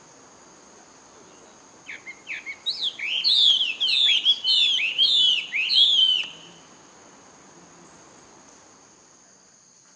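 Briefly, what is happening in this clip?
A bird calling in three bursts of rapid, repeated down-slurred whistled notes.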